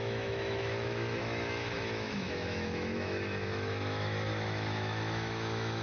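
Motorcycle engine held at high revs during a stationary burnout, the rear tyre spinning on the asphalt. The revs sag briefly about two seconds in and climb back.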